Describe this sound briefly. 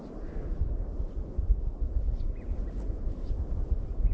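Wind buffeting the microphone in gusts, a heavy low rumble that rises and falls.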